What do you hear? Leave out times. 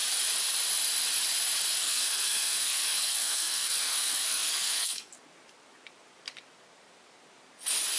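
Butane gas hissing as a canister nozzle is pressed onto the refill valve of an HS-1115K cordless butane soldering iron, filling its tank.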